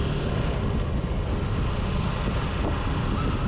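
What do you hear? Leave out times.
Suzuki Gixxer SF 155 motorcycle's single-cylinder engine running on the move, with steady wind noise on the microphone.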